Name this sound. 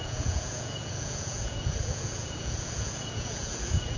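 insects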